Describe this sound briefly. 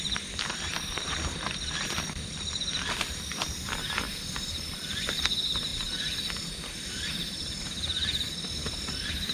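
Insects chirping in a steady, high, pulsing trill.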